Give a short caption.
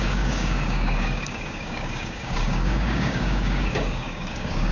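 Plastic toy truck's wheels rolling along a wooden plank as it is pulled on a string: a low rumble that comes and goes, with a few clicks.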